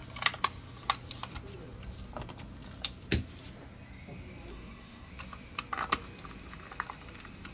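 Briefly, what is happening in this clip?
Irregular sharp plastic clicks and taps from a Logitech G Pro X Superlight mouse being handled and its shell pressed back together during reassembly.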